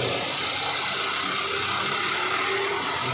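Diesel engine running steadily: a low hum that drops a little in level about half a second in, over a constant noisy hiss.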